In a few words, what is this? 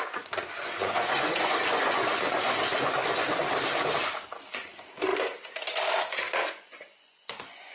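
salad spinner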